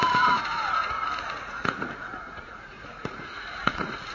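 Fireworks display: sharp bangs of bursting shells about two, three and four seconds in over steady crowd hubbub. It opens with a loud honking tone in the first second that rises a little, holds and then falls away.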